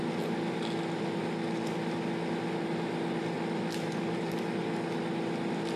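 A steady machine hum with several fixed tones, and a few faint light clicks.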